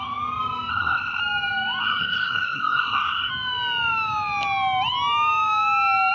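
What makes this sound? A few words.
siren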